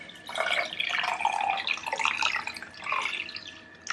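Water being poured into a glass vase holding monstera cuttings, trickling and splashing unevenly, with a short knock about four seconds in.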